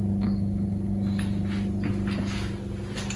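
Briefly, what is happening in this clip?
Steady low hum of a running kitchen appliance, with a few faint soft taps of a knife and fork on roast squash.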